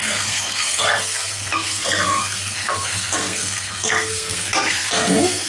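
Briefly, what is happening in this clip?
Marinated mutton sizzling in hot oil in a metal kadai, with a steady hiss.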